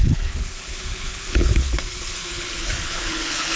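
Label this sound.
wind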